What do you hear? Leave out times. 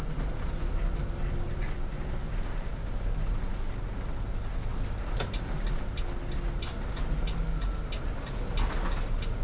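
City bus running and driving, heard from the driver's seat: a steady low engine and drivetrain rumble with a whine whose pitch shifts now and then, and cabin rattles and creaks with a few sharp clicks.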